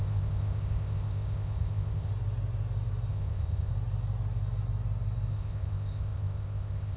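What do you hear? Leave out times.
Swapped-in Ford Lightning V8 in a 1979 Ford idling steadily with an even low rumble.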